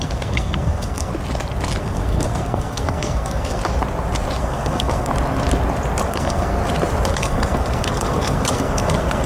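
Several horses walking on a dirt path: irregular hoof clops over a steady low rumble.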